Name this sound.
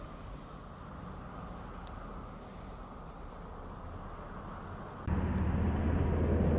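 wind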